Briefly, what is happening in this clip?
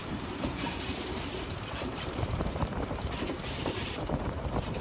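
Passenger train running along the track: a steady rumble of wheels on rail with many sharp clicks and clatter over the rail joints.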